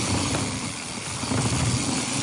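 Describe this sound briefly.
Mountain bike riding down a dry dirt trail: tyres running over dirt and gravel and the bike rattling over bumps, with wind rushing over the microphone.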